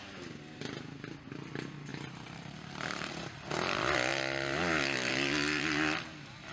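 Motocross dirt bike engines revving on the track. About three seconds in, one bike passes close and is much louder for a couple of seconds, its engine pitch rising and falling with the throttle, then it fades.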